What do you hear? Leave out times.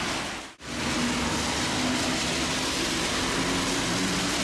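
Steady hiss of heavy rain heard from the front of a Tosaden tram, with a faint low hum underneath.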